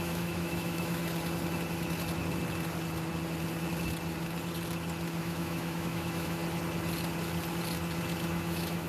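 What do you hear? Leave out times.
Snowmobile engine running at a steady, even pitch while riding.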